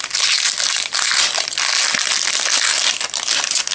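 A Topps Chrome baseball card pack's wrapper being torn open and crinkled in the hands: a dense run of crackling and rustling.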